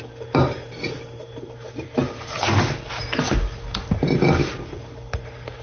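Small metal clinks and handling noise from a brass-fitted refrigerant gauge hose and an R-134a can being moved around, a few separate knocks and short rustles, over a faint steady hum.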